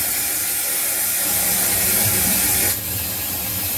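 0 gauge model steam locomotive giving a steady hiss of steam over a low rumble; the hiss cuts off sharply about three seconds in.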